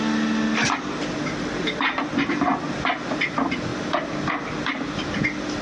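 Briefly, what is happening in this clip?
Hydraulic press for sawdust pallet blocks, its pump unit humming steadily with several fixed tones.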